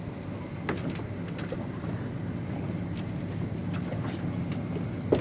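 Boat engine running steadily with wind and water noise, and a few scattered clicks and knocks, the sharpest one near the end.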